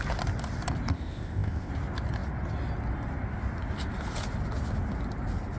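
Steady low outdoor rumble, with a few light clicks as a phone is pressed into the spring clamp of a drone's remote controller.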